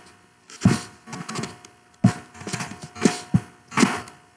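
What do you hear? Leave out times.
Typing on a computer keyboard: irregular keystroke clicks, a handful of sharper, louder strikes among softer taps.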